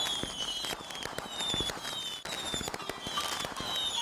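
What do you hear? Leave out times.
Fireworks going off in quick succession: many sharp cracks and pops.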